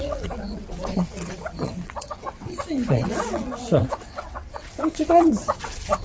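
Chickens clucking in short calls.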